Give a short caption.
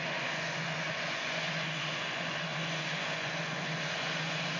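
Airbus A320-family airliner's turbofan jet engines running at taxi power as the jet rolls close past. A steady, loud engine rush carries a high whine and a low hum that beats on and off.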